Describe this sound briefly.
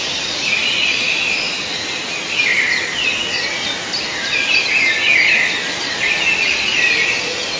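Ambient wildlife chorus of many overlapping birds chirping and calling over a steady background hiss, waxing and waning.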